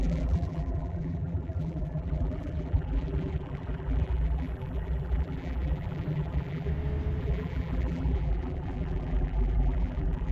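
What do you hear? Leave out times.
Interior sound of a Scania K230UB OmniLink bus on the move: its rear-mounted diesel engine gives a steady low drone with road noise.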